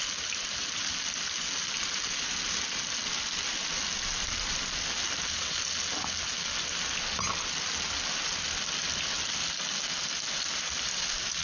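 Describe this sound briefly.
Chopped eggplant and bell pepper sizzling as they fry in a pan on a portable gas camping stove, stirred now and then with a wooden spatula.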